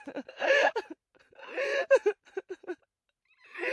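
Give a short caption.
A woman sobbing in four short bouts of choked, high-pitched crying, with brief silent pauses between them.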